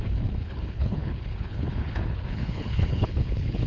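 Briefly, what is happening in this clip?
Wind buffeting the microphone of a bicycle rider in motion: a steady low rumble with scattered clicks and rattles from the bike on rough ground.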